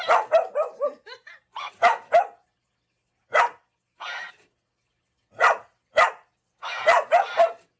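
Black curly-coated dog barking in short clusters of two or three barks, with brief silent pauses between them.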